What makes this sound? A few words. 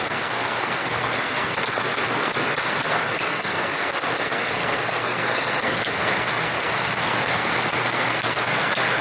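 rain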